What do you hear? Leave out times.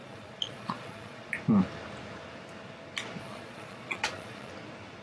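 Eating sounds: a plastic fork clicking against a small foam cup of beans while a bite is scooped and eaten. There are scattered small clicks.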